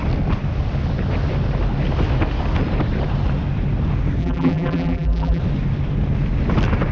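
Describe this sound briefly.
Wind buffeting the microphone over the steady low drone of a rigid inflatable boat's engine running at speed.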